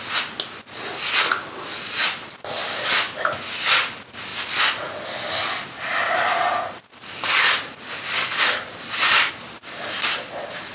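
Hairbrush bristles dragged through oiled hair in repeated strokes: a series of short swishes, roughly one a second.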